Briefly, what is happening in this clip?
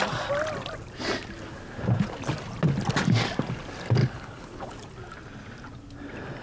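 A lake sturgeon splashing at the surface as it is released over the side of an aluminum boat.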